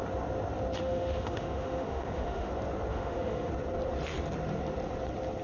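Distant outdoor warning siren, a Schaumburg T-128 on an extended alert, holding one steady tone over a low rumble, with a few faint clicks.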